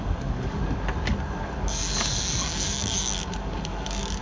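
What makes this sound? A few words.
fishing reel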